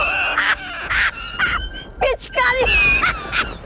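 A high-pitched voice crying out without words, in short wavering cries that rise and fall in pitch, like comic wailing and whimpering.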